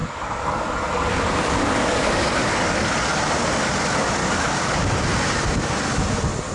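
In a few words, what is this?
train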